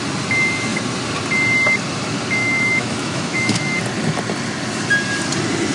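A car's warning chime beeping five times, evenly about once a second, then stopping. Under it runs the steady low rumble of the car's cabin on the road.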